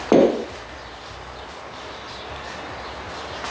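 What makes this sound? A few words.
weights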